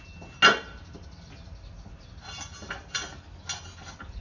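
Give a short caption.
Short hissing bursts.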